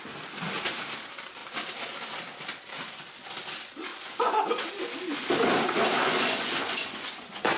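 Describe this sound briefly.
Plastic candy wrappers and packets rustling and crinkling as they are grabbed, shaken out and torn open, with small wrapped candies clattering as they drop.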